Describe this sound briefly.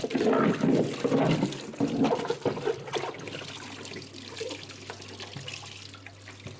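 Tap water running and splashing over a plastic washing-machine detergent drawer as it is rinsed clean.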